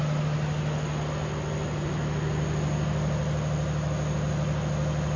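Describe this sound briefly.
Volvo Penta diesel generator set running steadily at rated speed, its controller reading 50 Hz output.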